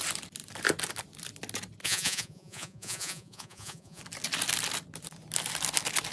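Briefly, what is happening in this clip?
Cellophane cookie bags and crinkle-cut paper shred crinkling as bagged cookies are handled and pressed into a box.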